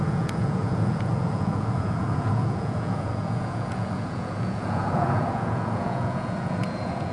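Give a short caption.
Jet aircraft noise on an airport ramp: a steady low rumble.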